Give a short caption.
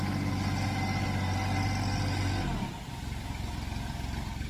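Compact tractor engine running steadily as it pulls a rotavator between sugarcane rows.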